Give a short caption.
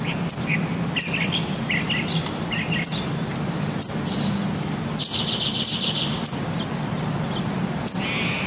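Birds chirping.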